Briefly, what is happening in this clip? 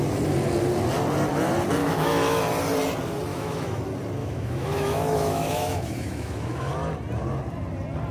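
A pack of 305 winged sprint cars racing on a dirt oval, their small-block V8 engines running hard.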